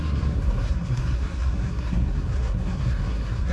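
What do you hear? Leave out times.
A car driving along an unpaved road, heard from inside the cabin: a steady low rumble of engine and road noise.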